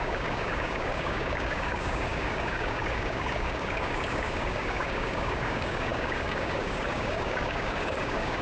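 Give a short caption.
Water splashing steadily from a tiered garden fountain into its basin, an even unbroken trickling rush.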